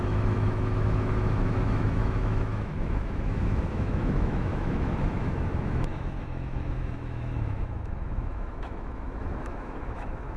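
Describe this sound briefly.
TVS Apache RTR 200's single-cylinder engine accelerating under way.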